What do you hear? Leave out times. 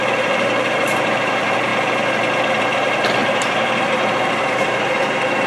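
Ajax milling machine running with a 1-inch end mill cutting a slot into a metal tube.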